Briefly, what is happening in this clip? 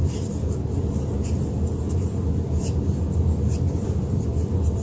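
Paintbrush strokes of acrylic paint on canvas: short, irregular scratchy brushing sounds over a steady low background hum.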